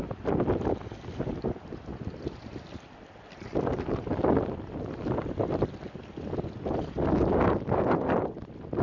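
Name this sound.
wind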